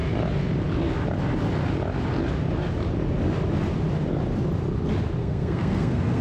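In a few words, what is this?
dirt bike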